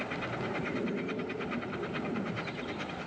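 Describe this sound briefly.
Narrow-gauge steam train running away along the line, a steady rumble and clatter.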